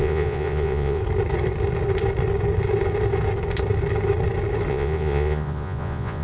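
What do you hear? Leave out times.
Kindling fire crackling inside a wood stove.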